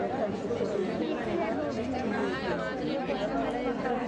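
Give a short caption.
Many people talking at once: a steady, overlapping chatter of voices in a small crowd, with no single speaker standing out.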